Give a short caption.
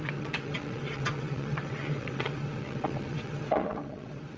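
Diced potato, carrot and green vegetables sizzling in oil in a frying pan as a wooden spatula stirs them.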